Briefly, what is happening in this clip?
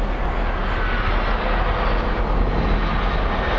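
Airbus A320's jet engines running loud and steady on the runway.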